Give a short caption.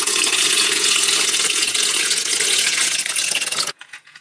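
Hundreds of water-gel beads poured from a plastic bucket into an upright plastic pipe.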